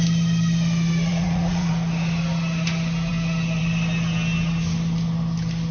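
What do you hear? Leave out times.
A steady low machine hum.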